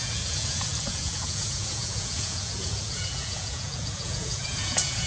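Steady outdoor background: a low rumble under a faint, high, evenly pulsing hiss, with one sharp click about five seconds in.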